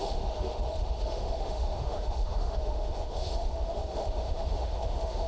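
Sundarban Express intercity train running on the track, heard from on board: a steady loud rumble and clatter of the wheels as the train rounds a long sharp curve.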